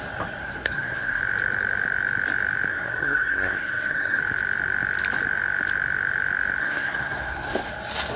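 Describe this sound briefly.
A night-time animal chorus.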